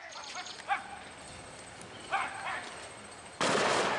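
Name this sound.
bang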